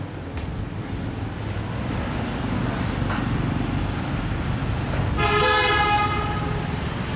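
Street traffic from passing motorbikes and cars, a steady low rumble, with a vehicle horn sounding once for about a second, about five seconds in.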